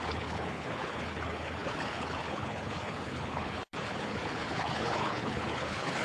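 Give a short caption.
Choppy river water and wind buffeting the microphone, over a low steady drone as a motor barge passes.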